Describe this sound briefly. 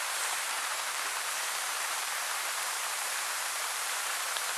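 Rain falling steadily, an even hiss with an occasional louder drop.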